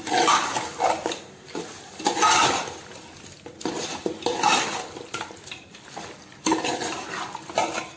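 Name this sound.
spoon stirring pot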